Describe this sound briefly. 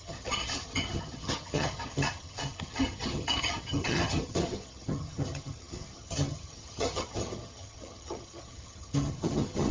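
Irregular clicks, knocks and clattering.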